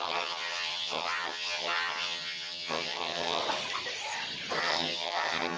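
Steady chatter and squawks from a colony of nesting waterbirds in the trees, many short calls overlapping, with water sounds mixed in.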